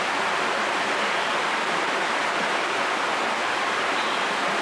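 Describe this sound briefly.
Steady, unbroken rush of running water from a stream.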